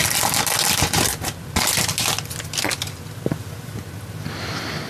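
Foil trading-card pack wrapper crinkling and tearing as it is opened: a quick flurry of rustles in the first second and a half, a few scattered crinkles after, then it dies away.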